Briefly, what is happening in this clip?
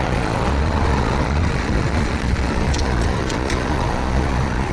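Steady road traffic noise heard from a moving bicycle.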